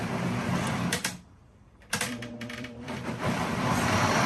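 Countertop blender motor running as it purées green chile sauce. It stops about a second in and starts again with a click under a second later.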